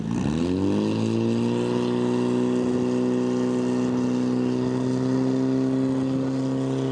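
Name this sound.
fire pump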